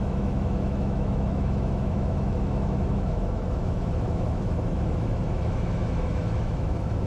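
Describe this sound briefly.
Cessna 182's carbureted Continental O-470 engine and propeller running steadily at approach power, heard from inside the cockpit.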